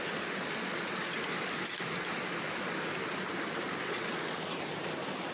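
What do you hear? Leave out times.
Shallow creek water rushing steadily through and around two Keene mini sluice boxes.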